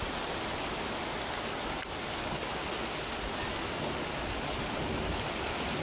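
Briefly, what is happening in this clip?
Heavy rain pouring onto a tarmac road and pavement, a steady dense hiss.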